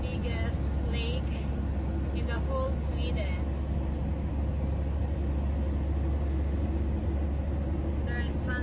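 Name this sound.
vehicle interior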